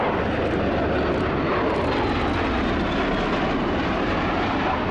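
Bell Boeing CV-22B Osprey tilt-rotor flying past low with its nacelles tilted part-way up. Its two Rolls-Royce Allison AE1107C turboshaft engines and proprotors make loud, steady noise, with a faint high whine sliding slightly lower in pitch in the first half.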